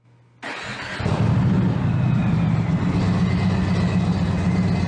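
A 2018 Indian Chieftain's Thunder Stroke V-twin starting up. It fires suddenly about half a second in and settles into a steady idle.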